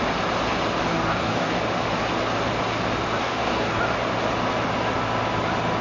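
Tanker ship passing close by: a steady low drone of its engines and machinery over a constant rush of water pouring from its anchor hawse pipe into the canal.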